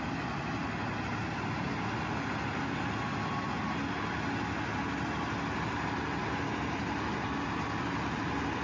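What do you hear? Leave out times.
Sinotruk HOWO 8x4 dump truck's diesel engine running.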